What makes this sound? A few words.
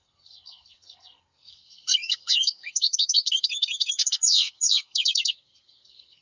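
goldfinch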